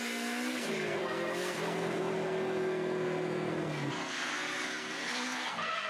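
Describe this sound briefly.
Nissan S13's turbocharged SR20DET four-cylinder engine revving up and down repeatedly while drifting, with tyres squealing as the car slides sideways.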